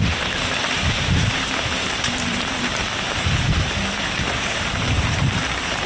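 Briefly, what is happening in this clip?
Steady rain falling on wet pavement, an even hiss of drops, with scattered low thumps throughout.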